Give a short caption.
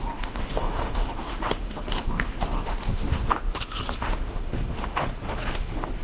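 A woman biting and chewing grilled skewered food: sausage, mushrooms, vegetables and meat pulled off bamboo skewers. Many quick, close-set clicks of chewing and biting go on without pause.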